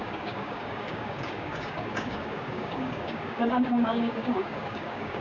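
A steady background hiss, with a few words of speech about three and a half seconds in.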